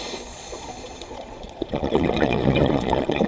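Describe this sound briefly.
Scuba diver breathing through a regulator.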